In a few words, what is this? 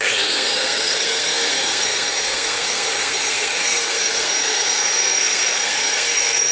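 angle grinder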